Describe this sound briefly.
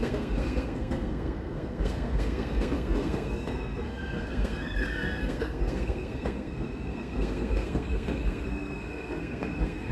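R142 subway train running through the station at speed without stopping: steady, loud rumble and clatter of wheels on rail. A thin high wheel squeal comes and goes.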